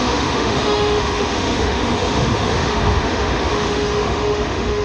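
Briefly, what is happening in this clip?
Four jet engines of an Airbus A380 running at taxi power.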